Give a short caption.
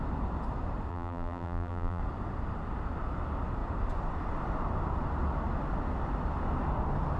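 Steady road noise of a moving car, an even rumble with the sound of surrounding traffic mixed in.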